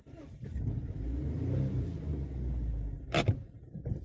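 A car passing close by: a low engine-and-tyre rumble that swells to a peak around two seconds in and then fades away. Two sharp loud clicks come near the end.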